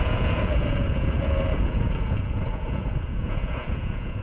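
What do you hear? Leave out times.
Stadium Super Truck V8 engine running hard at race speed, heard on board, with heavy wind and road rumble on the microphone.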